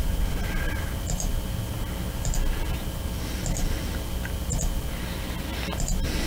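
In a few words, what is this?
computer mouse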